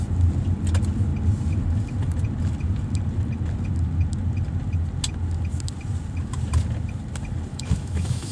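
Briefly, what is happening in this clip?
Car engine running at low speed, heard from inside the cabin as a steady low rumble.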